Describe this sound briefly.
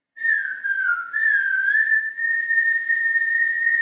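A man whistling through pursed lips: slow, long-held notes with smooth slides between them.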